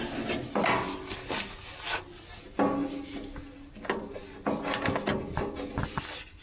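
Scattered knocks, scrapes and short metallic clinks from handling a truck's battery cables and terminals, some knocks ringing briefly.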